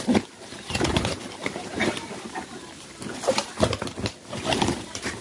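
Domestic pigeons crowding to eat paddy grain from a hand: quick pecking and rustling of the grain, wing flaps, and low cooing.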